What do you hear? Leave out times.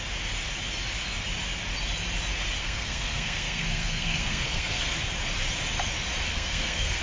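Steady ambient noise.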